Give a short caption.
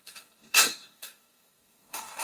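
Metal hardware (bolts, washers and nylock nuts) clinking and rattling as it is handled and fitted by hand into a drilled aluminium angle bar: a string of short, irregular clinks and scrapes with small pauses between them.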